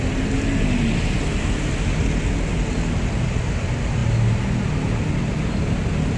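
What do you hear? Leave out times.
Diesel engine of a Mercedes-Benz OH 1626 coach running as the bus moves off in slow traffic, its note rising and falling.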